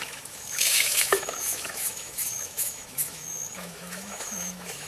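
Water poured from a container over someone's head, splashing into the river. It comes in two loud pours, one at the start and one about half a second in.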